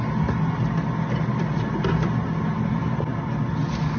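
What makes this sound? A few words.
hum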